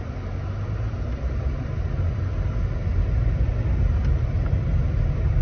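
Road noise inside a moving car: a steady low rumble of the tyres rolling over a brick-paved street, growing gradually a little louder.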